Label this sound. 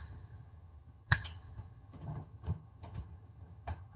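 snap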